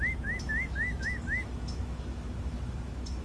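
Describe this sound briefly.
A bird calling.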